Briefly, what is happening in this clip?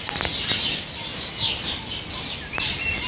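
Morning chorus of many small birds.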